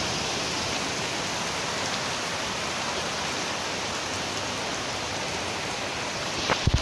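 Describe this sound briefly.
A steady rushing hiss, like rain or running water.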